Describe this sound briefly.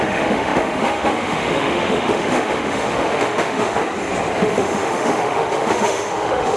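CTA subway train pulling out of an underground station.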